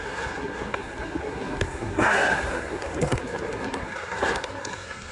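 Sea washing gently against shoreline rocks, with a loud brief rushing swish about one and a half seconds in and a sharp thump about a second later.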